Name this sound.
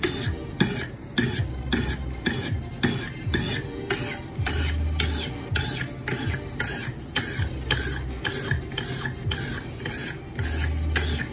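knife sharpening stone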